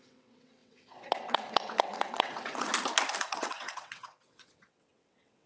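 Short round of applause from a small audience: clapping starts about half a second in, runs for about three seconds and dies away.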